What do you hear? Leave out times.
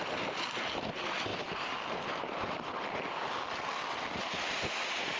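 Boots crunching and loaded sleds scraping over cold, dry snow on a forest trail, a dense, steady crackle.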